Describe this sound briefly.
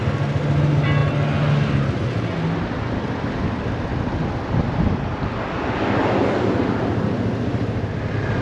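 Vespa scooter engine running under way, heard from the rider's helmet with steady wind and road noise.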